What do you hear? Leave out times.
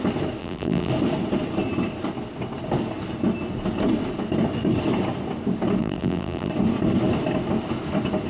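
Many fireworks and firecrackers going off at once across the distance, an unbroken run of irregular bangs and crackles.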